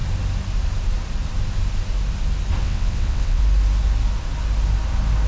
st pauls parish church of north sunderland and seahouses ... inside the porch ... dpa 4060s clipped to bag to zoom h5 ...